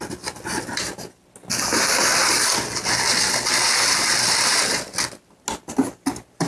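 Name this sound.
tissue paper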